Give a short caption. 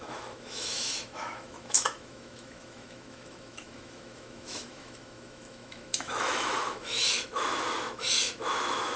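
A person slurping instant ramen noodles and broth: a string of short slurps.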